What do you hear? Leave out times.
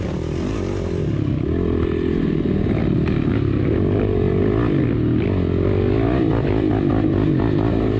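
Racing quad's engine revving up and down under hard throttle as it is ridden along a rough dirt trail. The engine note climbs and drops with each throttle change.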